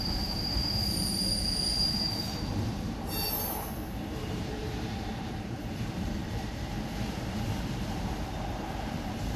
A freight train passing a railroad crossing on a local highway. Whistle and crossing gate sounds can be heard, too.